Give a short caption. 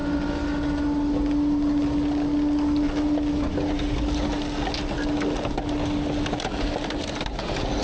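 Heil Half/Pack Freedom garbage truck's hydraulic packer compacting construction debris in the hopper, with boards, pallet wood, cardboard and foam cracking and crunching.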